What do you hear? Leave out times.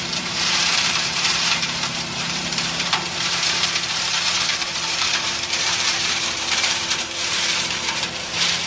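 Tractor-driven fodder blower running steadily: a constant hum from the tractor and blower fan under a dense, rattling hiss of cut grass being blown through it.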